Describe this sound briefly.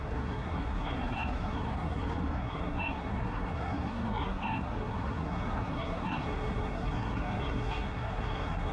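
City street ambience.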